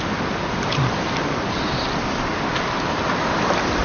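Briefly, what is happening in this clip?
Rushing water of a swollen, flood-high mountain creek, a steady rush.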